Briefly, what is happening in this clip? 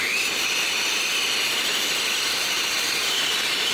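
Brazing torch flame hissing steadily on copper refrigerant-line joints, with a high whistling edge to the hiss.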